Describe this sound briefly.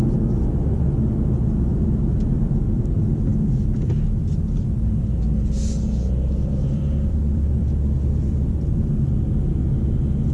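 Steady in-cabin drone of the Kia XCeed's 1.6 CRDi four-cylinder diesel and road noise while driving at an even pace.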